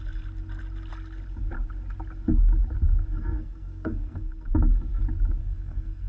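Heavy thumps and knocks on a plastic fishing kayak as a caught fish is swung out of the water and brought aboard: two loud thumps about two and four and a half seconds in, with lighter knocks between, over a steady low rumble.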